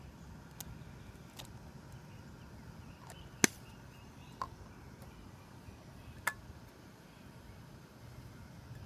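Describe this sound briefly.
Scattered sharp clicks and knocks of camp cooking gear being handled: a wooden spoon against a steel canteen cup, a plastic container lid being taken off, vegetables going into the cup and a can being picked up, over a steady low background.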